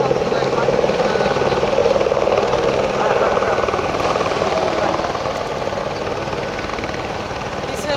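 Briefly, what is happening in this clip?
Helicopter flying low along the railway power lines, its rotor beating rapidly.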